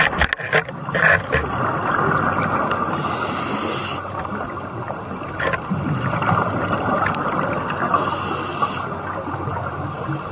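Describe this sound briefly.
Underwater sound of a scuba diver breathing through a regulator.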